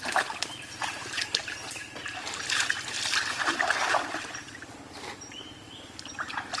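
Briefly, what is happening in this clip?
Hands splashing in a shallow forest stream while catching a frog, with two longer stretches of louder splashing and quieter trickling between.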